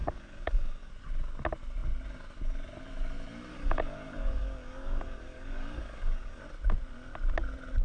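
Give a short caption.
Dirt bike engine running at low, varying revs under a steady low rumble, with sharp knocks and clatter from the bike over rough trail.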